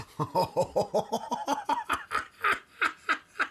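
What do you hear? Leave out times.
A person giggling with excitement.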